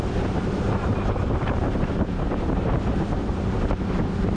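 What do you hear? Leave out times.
Wind buffeting the microphone over the steady drone of a fishing boat's engine under way, with water rushing past the hull.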